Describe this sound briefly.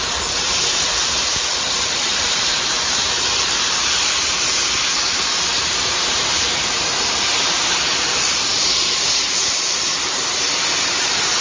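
Steady hiss of steam from a Baldwin-built 0-6-0 steam locomotive as it runs.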